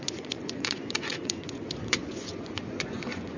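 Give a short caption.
Irregular light clicks and scratches from a kitten's claws catching on a blue seat cover and a dangled fluffy string toy as it bats at them, over a faint steady hum.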